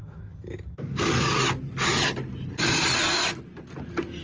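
Cordless drill driving screws, run in three short bursts of under a second each.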